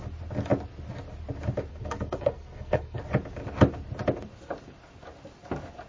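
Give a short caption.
Hand screwdriver driving a screw to fit a metal cabinet-lock bracket into a wooden cabinet door: irregular clicks, taps and scrapes of the tool, screw and bracket against the wood.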